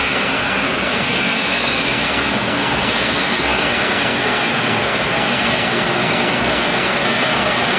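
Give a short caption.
Boeing 737-800's CFM56-7B turbofan engines running at taxi power as the jet rolls slowly toward the listener: a loud, steady jet rush with a high whine.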